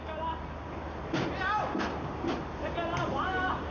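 Football players shouting to each other across the pitch, with three sharp thuds of the ball being kicked or headed. The two loudest come a little over a second in and at two seconds, and a fainter one just after three seconds.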